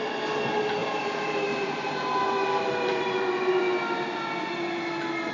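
JR Kyushu 305 series EMU's Toshiba PMSM traction inverter and motors whining in several tones that fall steadily in pitch as the train slows, over wheel-on-rail rumble, heard from inside the motor car.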